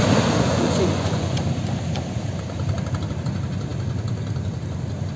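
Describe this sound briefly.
Surf on a sand beach: a wave breaks along the shore and its wash rushes up the sand.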